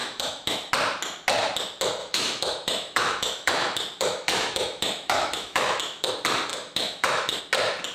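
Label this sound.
tap shoes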